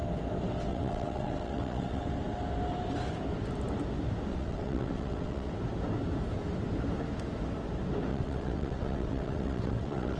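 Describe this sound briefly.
Keikyu 2100 series electric train running at speed, heard from inside the front cab: a steady rumble of wheels on rail with a few clicks and faint whining tones that come and go.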